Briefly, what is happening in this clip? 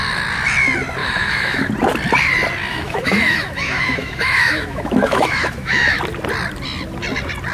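A flock of Bewick's swans (tundra swans) calling, many voices overlapping.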